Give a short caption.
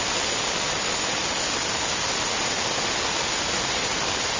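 Turbomeca Astazou 3N2 gas turbine running steadily on a test bench: a loud, even rush with a high whine on top.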